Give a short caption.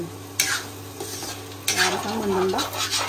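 A spoon stirring and scraping food in a cooking pan.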